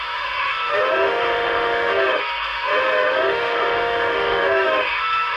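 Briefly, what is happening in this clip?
Steam locomotive whistle sounding two long blasts.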